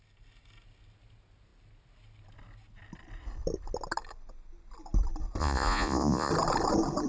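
Water sloshing and splashing around a submerged camera as a pike is released by hand, loudest for about two seconds past the middle. Before that, faint handling noise and a few knocks.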